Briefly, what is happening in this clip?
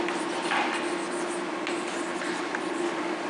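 Chalk writing on a blackboard: faint scratching with short sharp taps as the chalk strikes the board, over a steady low hum in the room.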